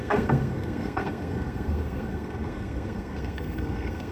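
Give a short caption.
Equipment being loaded into the open rear cargo area of a police SUV.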